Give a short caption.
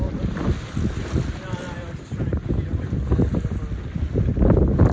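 Wind buffeting a phone microphone aboard a boat at sea.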